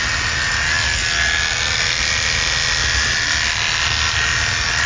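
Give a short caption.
Electric hair clippers buzzing steadily as they shave a patient's head down to the scalp.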